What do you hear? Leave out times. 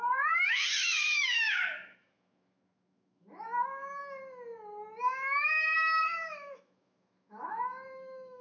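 Cats caterwauling in a territorial standoff.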